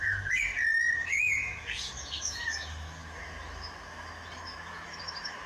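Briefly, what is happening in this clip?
A small songbird chirping in quick, high twittering phrases with short up-and-down glides, in two bouts.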